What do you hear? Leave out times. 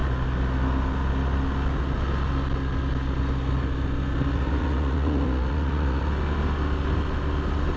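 Motorcycle engine running under way through mountain bends.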